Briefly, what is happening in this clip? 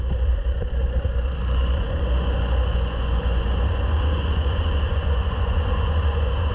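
Kart engine running at racing speed, heard from an onboard camera on the kart, over a strong steady low rumble.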